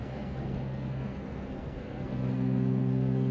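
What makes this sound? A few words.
car engine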